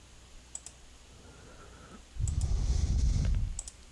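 A few faint, spread-out computer mouse clicks, with a low muffled rumble lasting about a second in the second half, the loudest sound here.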